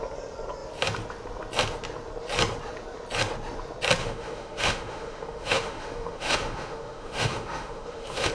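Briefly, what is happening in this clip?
Wide-bladed knife slicing fresh ginger on a wooden chopping board.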